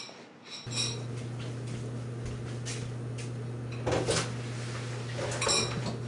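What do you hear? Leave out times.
Ceramic bowls and dishes clinking against each other as they are handled at a kitchen sink: several separate ringing clinks.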